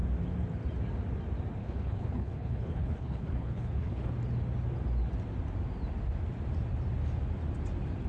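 Low, steady rumbling background noise with a few faint ticks.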